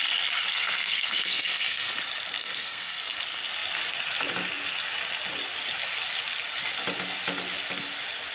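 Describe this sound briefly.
A spatula tapping and scraping in a nonstick kadai over whole spices in oil.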